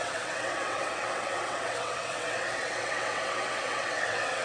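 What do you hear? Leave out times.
Hand-held hair dryer running steadily, blowing wet acrylic paint outward into bloom shapes, its rushing air sound swelling and easing slightly as it is moved over the canvas.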